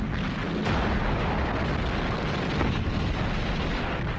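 Artillery barrage: heavy guns firing, their booms overlapping into a continuous rumble with sharper blasts standing out.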